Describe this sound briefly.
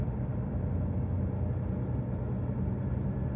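Detroit Diesel Series 60 straight-six diesel of an MCI D4000 coach heard from on board while driving: a steady engine drone whose pitch shifts a few times, with a faint high whine rising and falling over it.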